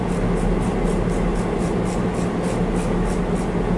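Flat paintbrush scrubbing wax patina over a panel of small raised stones: a quick, dry, scratchy brushing, about three to four strokes a second.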